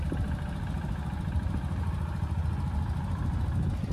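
A vehicle engine idling steadily, left running to warm up in the cold before setting off.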